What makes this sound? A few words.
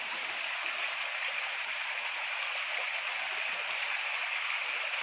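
stream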